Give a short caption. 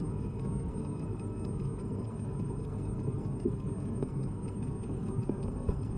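Underwater ambience picked up through a camera's housing: a steady low rumble of water noise with faint steady ticking and a thin high whine. A few soft knocks are scattered through it.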